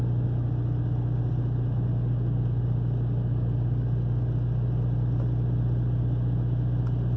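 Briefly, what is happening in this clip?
Semi truck's diesel engine idling steadily, heard from inside the cab, a constant low hum. The idle speed holds at about 700 rpm and does not rise while the cruise-control buttons are pressed: the raised-idle override is locked out on this truck.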